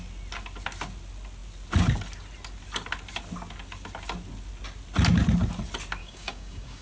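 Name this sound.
motorcycle kick-start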